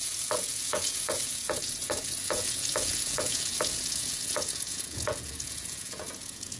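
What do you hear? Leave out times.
Sfenj dough frying in hot oil in a nonstick pan.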